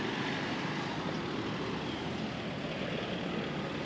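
Steady city road traffic: cars and a pickup truck driving past through a street intersection.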